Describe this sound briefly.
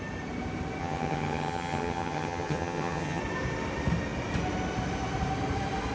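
NS double-deck electric train pulling away and running past: the traction motors whine in several tones that climb steadily in pitch as it picks up speed, over a rumble of wheels on rail that grows louder.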